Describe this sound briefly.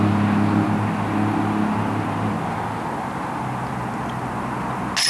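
A low steady hum throughout.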